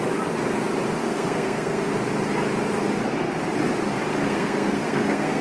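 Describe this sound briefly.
Steady rush of wind and ocean surf, with a low, steady hum underneath.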